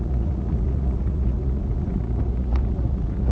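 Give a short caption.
Road noise inside a moving car in city traffic: a steady low rumble of engine and tyres.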